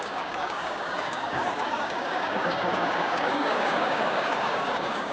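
Studio audience laughing, a long, sustained wave of crowd laughter at a sitcom punchline.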